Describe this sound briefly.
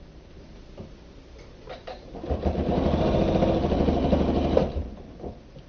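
Janome sewing machine running and stitching through a quilted placemat in two runs.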